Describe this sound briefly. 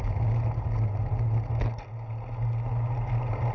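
Wind and road noise on a handlebar-mounted GoPro Hero 4 on a moving bicycle: a steady low rumble.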